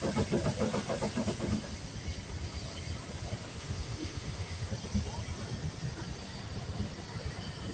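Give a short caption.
Advance-Rumely steam traction engine running, its exhaust chuffing in a fast, even rhythm with steady steam hiss.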